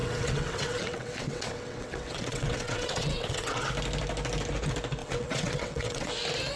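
Electric hand mixer running steadily through cake batter in a ceramic bowl: a constant motor whine over a low rumble, with many irregular clicks and knocks.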